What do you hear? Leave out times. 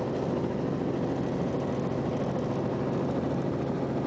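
Robinson R44 Clipper II helicopter running, heard from inside the cabin: its piston engine and rotors make a loud, steady drone over a low hum.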